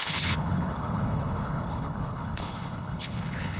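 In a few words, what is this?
power ratchet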